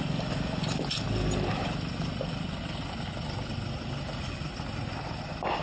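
Car engine running at low speed, a steady low rumble, with a few light clicks about half a second in and one sharp knock near the end.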